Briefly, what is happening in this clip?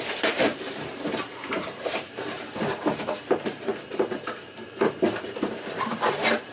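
Small cardboard box being opened by hand: packing tape cut and peeled and cardboard flaps bent back. Irregular short scrapes and rustles.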